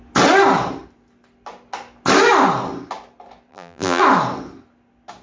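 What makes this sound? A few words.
air ratchet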